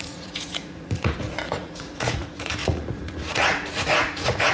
Sound effects > Human sounds and actions
FOODCook chopping onion MPA FCS2
chop white onion
chopping, knife, onion, vegetable